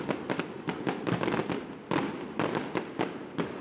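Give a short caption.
Fireworks display.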